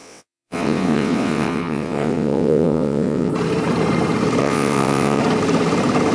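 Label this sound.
boat motor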